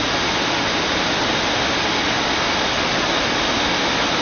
The University of Texas at Austin, Austin, TX, USA - Chilling Station No. 04
Recorded with a Marantz PMD661 and a pair of DPA 4060s.
11 July